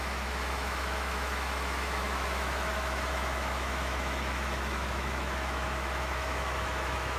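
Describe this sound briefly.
A steady low engine hum.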